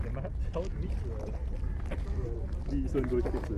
oderstraße/herfurthstraße: zufahrtstor zum flughafen tempelhof - tempelhof airport entrance
saturday, sunny winter afternoon ambience at the entrance of former tempelhof airport.